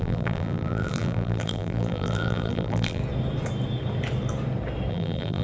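Soft squishing and scattered small clicks of rice and fish curry being mixed by hand on a plate, with chewing, over a steady low hum.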